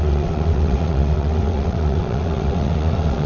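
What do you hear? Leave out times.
City bus on the move, heard from the cabin: a steady low engine and road rumble with a steady whine from the drivetrain.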